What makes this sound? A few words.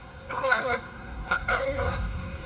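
goose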